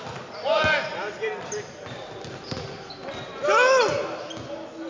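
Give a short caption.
Basketballs bouncing on a hardwood gym floor during shooting practice, with short sneaker squeaks and players' voices echoing in a large hall.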